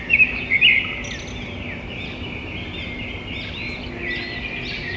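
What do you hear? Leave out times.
Birds chirping in quick, continuous runs of short rising-and-falling notes.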